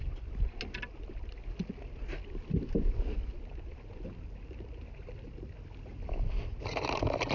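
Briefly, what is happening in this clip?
Handling sounds in a small canoe.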